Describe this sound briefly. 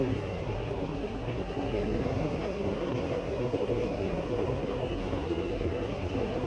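A mountain creek rushes steadily over rocks and small cascades.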